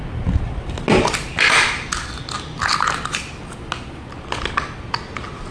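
Plastic modelling-dough tubs and lids handled on a table: a sharp click about half a second in, a louder crinkly scrape just after, then scattered light clicks and taps.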